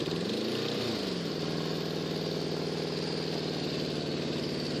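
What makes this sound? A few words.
motorcycle engine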